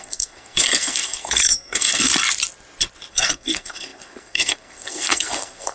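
A short-handled digging tool scraping and striking dry, stony ground in irregular strokes, with small stones clinking and grit scattering.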